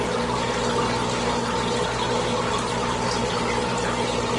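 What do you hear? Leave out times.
Aquarium aeration bubbling and trickling steadily, as air from an airline and sponge filters rises and breaks at the water's surface, over a low steady hum.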